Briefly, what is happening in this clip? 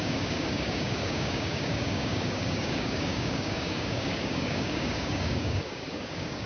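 Augrabies Falls on the flooded Orange River: a massive volume of water pouring over the falls into the gorge, a steady, dense rushing noise.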